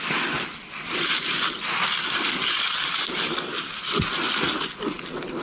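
Loose soil and dry leaf litter being scraped and crunched by a hand tool probing a freshly dug hole, with a soft knock about three and a half seconds in.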